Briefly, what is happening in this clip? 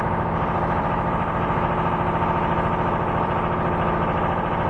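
An engine running steadily at a constant speed.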